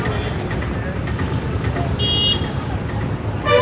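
Busy roadside market ambience: a steady low traffic rumble with background voices, a brief vehicle horn toot about two seconds in, and a louder short sound near the end.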